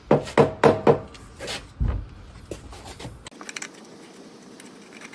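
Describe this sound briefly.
Metal tools and loose motorcycle parts clinking, knocking and scraping during disassembly.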